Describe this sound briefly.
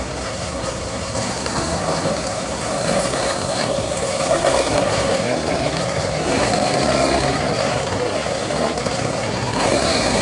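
Small gas engine of a Red Baron-style RC model airplane running as it sits and taxis on the runway, its propeller spinning.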